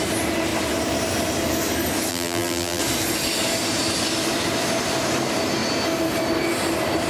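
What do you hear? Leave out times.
Double-stack intermodal freight train's well cars rolling past at steady speed: a continuous rumble of steel wheels on rail with a steady squeal of wheels grinding against the curving rail.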